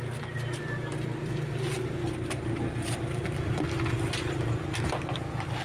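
Clothes being rummaged through and pulled from a gift box, rustling with scattered small clicks and a sharp click about three and a half seconds in, over a steady low hum.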